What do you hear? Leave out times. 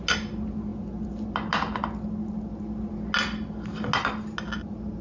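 Metal spatula clinking and scraping against a glass baking dish as it cuts through brownies: irregular sharp clicks and clinks, over a faint steady hum.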